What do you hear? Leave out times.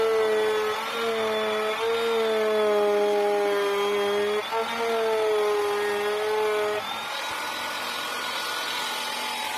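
Handheld electric router running and cutting along a wooden board, its whine dipping and rising in pitch as the bit meets the wood.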